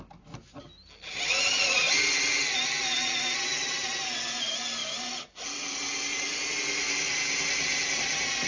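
Cordless drill running, undoing the screws of a car's front number plate: a steady motor whine that runs for about seven seconds, with a short break about five and a half seconds in. A few light clicks come before it starts.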